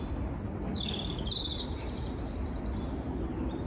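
Songbirds singing high, fast-repeated trilling phrases over a steady low background rumble of outdoor noise.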